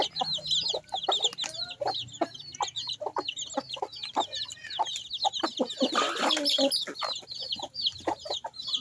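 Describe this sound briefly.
Chicks peeping rapidly and continuously in high-pitched calls while hens cluck in lower tones around them.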